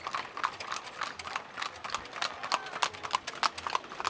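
Carriage horses' hooves clip-clopping on an asphalt road, an uneven stream of many sharp hoof strikes from several horses passing close by.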